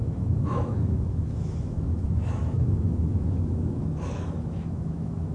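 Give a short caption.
A man breathing hard and gasping, winded from sets of push-ups and squats.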